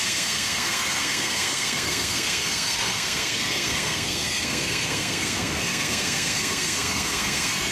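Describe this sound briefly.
Freight cars rolling past on a curve, their steel wheels squealing against the rail over a steady rumble of wheels and track.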